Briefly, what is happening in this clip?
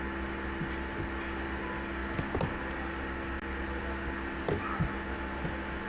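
Steady low electrical mains hum with faint background hiss, broken by a few faint clicks.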